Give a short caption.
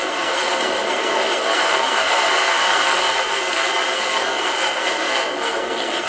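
Hurricane-force wind and driving rain, a steady rushing noise that barely changes in level.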